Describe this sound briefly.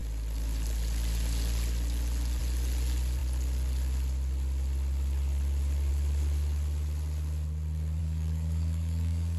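Aiwa 5.25-inch woofer in a small cardboard box playing a deep bass tone that slowly rises in pitch and grows steadily louder.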